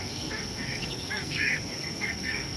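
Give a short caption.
Bush soundscape: a steady high-pitched insect drone throughout.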